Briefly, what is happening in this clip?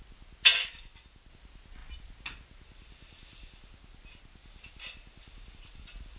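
Scattered light knocks and clinks of hard objects.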